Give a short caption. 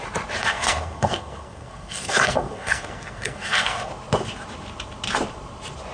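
Paper pages of a photobook being turned one after another, each turn a short swish and rustle of paper.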